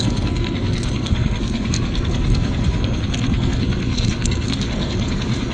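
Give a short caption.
Small Mercury outboard motor idling steadily on a skiff, with a few sharp metallic clicks from pliers working a trolling lure's hooks.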